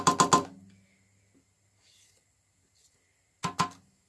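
A quick run of about eight sharp taps at the start, with two more near the end: a kitchen utensil knocked against the mixer bowl to shake off stiff whipped egg whites.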